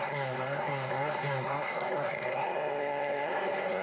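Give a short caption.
Pickup truck's engine held at high revs through a burnout, its rear tyres spinning on the pavement.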